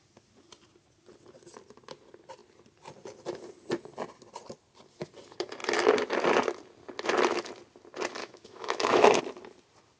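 Plastic tub of Feline Greenies dry cat treats being shaken, the treats rattling inside in three short bursts in the second half, after some lighter clicking and handling of the tub.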